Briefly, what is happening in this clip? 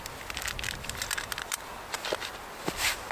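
Hands handling a small metal fire-kit tin and cotton balls: a run of small clicks and rustles.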